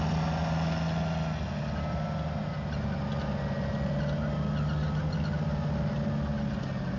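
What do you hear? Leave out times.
Tracked military vehicles, self-propelled howitzers and tracked carriers, driving past with a steady heavy engine rumble, and a high whine over it that rises and falls.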